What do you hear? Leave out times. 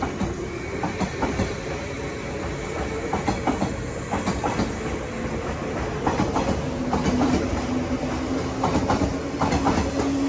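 381-series limited-express electric train pulling out on the adjacent track with a steady rumble, its wheels clacking over the rail joints in a run of sharp clicks.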